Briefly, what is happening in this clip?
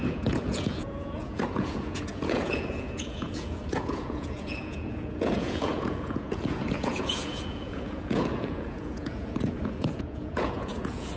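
Tennis rally on an indoor hard court.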